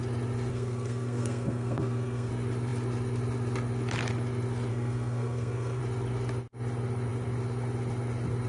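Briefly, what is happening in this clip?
A steady low mechanical hum runs throughout, with a few scattered light knocks and rattles as a radiator and its plastic fan shrouds are handled.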